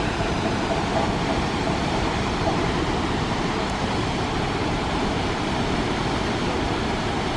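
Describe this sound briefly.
Waterfall rushing steadily, an even loud wash of falling water.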